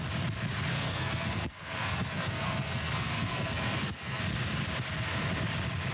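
Steady jet aircraft roar with a faint whine running through it, dipping briefly twice.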